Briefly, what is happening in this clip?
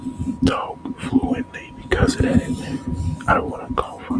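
Close-up, unintelligible whispering into the microphone, mixed with soft scratchy rubbing from a cotton swab. A thin, steady high tone of background noise runs underneath.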